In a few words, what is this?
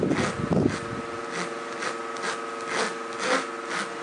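foam brush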